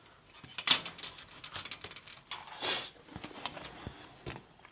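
A plastic model-kit sprue being handled and turned over, giving light plastic clicks and rustling with a few louder scrapes.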